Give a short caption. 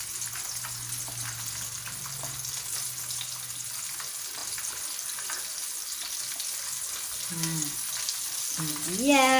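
A catfish coated in crispy seasoned flour frying in hot oil in a wok: a steady sizzle with a few small crackles.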